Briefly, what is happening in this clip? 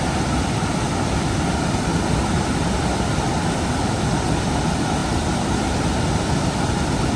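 Mountain creek rushing over rocks.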